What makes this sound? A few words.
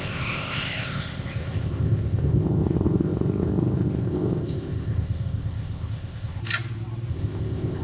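insects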